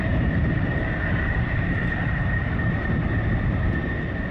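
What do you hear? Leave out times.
F-16 fighter jet engines whining at taxi power as the jets roll past: a steady high whine over a low rumble.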